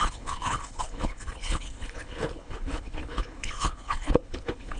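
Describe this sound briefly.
Close-up crunching and chewing of soft frozen cotton (slush) ice bitten from a slab: many rapid, crisp crunches that run on throughout.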